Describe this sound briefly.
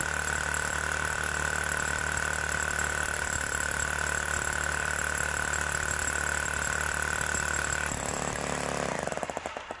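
Parkside Performance PPBH 1600 A1 corded 25-joule SDS-Max hammer drill hammer-drilling into granite at its highest setting: rapid, steady hammering with a constant motor whine.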